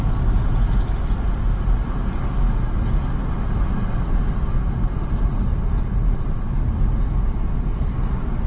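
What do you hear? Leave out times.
Road and engine noise heard from inside a moving car: a steady low rumble of tyres and engine.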